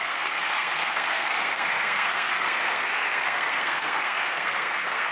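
Audience applauding: loud, steady clapping.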